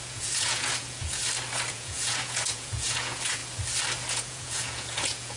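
Thin Bible pages rustling as they are turned one after another: a run of short, crisp paper swishes at an uneven pace, with a faint steady low hum underneath.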